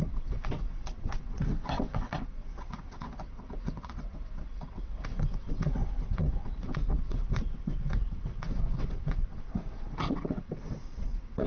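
Irregular small clicks and scrapes of a screwdriver working small metal parts on a portable speaker, with a few sharper knocks about one and a half seconds in and again near the end.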